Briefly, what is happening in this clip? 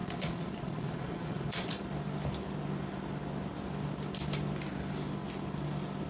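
Scattered small clicks and crinkles of a contact lens solution carton and its bottle being opened by hand.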